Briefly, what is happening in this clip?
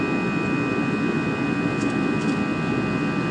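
Airbus A320 jet engines at climb power heard from inside the passenger cabin: an even roar with several steady high whining tones over it.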